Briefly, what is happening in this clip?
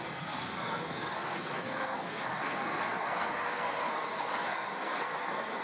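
Ilyushin Il-62's four rear-mounted jet engines running at high power as the aircraft rolls along the runway.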